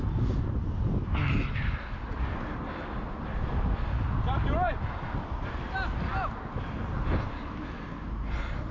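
Distant male voices shouting short calls across the pitch a few times, over a steady low rumble of wind and movement on a body-worn microphone.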